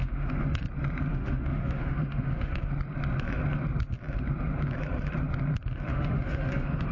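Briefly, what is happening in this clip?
Steady rush of wind on the microphone of a camera mounted on a road bicycle riding fast, mixed with road noise.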